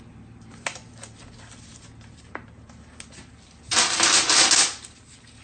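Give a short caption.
Loose steel valve-body bolts clinking and rattling as they are handled and set into a GM TH350 transmission valve body.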